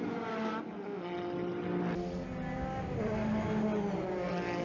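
Racing-car engines at high revs as a widebody VW Golf Mk1 race car passes close alongside another saloon. The engine note drops about a second in. The sound changes abruptly about two seconds in, after which engine notes rise and fall.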